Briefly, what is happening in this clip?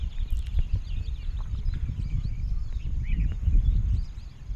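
Wind buffeting the microphone under many small birds chirping in short rising and falling notes.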